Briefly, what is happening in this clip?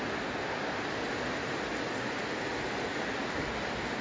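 Rain falling steadily on a corrugated metal roof: a dense, even hiss with no let-up.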